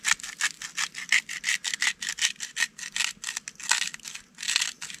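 Hand-twisted salt grinder grinding coarse pink Himalayan salt crystals, a rapid rasping crunch of about five strokes a second with a brief pause about four seconds in.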